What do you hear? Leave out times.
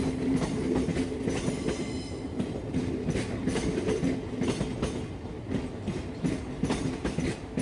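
Thameslink Class 700 electric multiple-unit train rolling slowly through the station, wheels clicking over rail joints and pointwork, with a steady low hum throughout.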